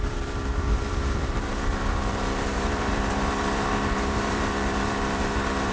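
80-horsepower outboard motor running at steady cruising revs as the small boat planes along, with water and wind rushing past.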